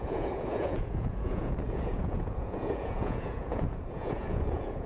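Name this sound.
freight train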